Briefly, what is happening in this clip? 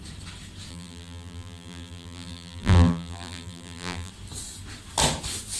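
Hands rolling a filled poppy-seed dough log on a marble slab, with a few single knocks on the stone.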